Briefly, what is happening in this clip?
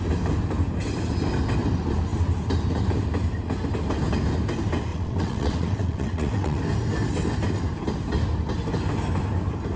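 Freight train of double-stack container cars rolling past: a steady rumble of steel wheels on rail with clickety-clack over the rail joints, and now and then brief high wheel squeals.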